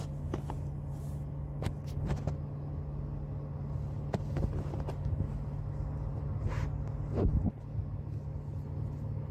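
Steady low hum with scattered light clicks, and a loud double knock about three-quarters of the way through.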